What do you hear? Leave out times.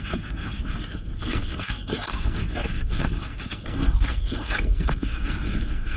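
Cardfight!! Vanguard trading cards being flipped through by hand, each card slid off the front of a held stack and onto the back, in a run of irregular soft swishes and clicks as the cards rub against one another.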